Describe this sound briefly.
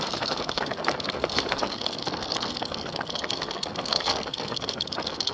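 Loud rushing and rattling from a camera mounted on a mountain bike riding fast over a rough forest trail: wind on the microphone, with many small knocks and clatters from the bike and the ground.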